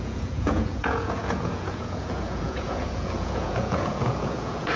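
Skateboard wheels rolling over concrete with a low rumble, with several sharp clacks of the board: three close together about a second in and one near the end. A steady hiss of rain sits behind it.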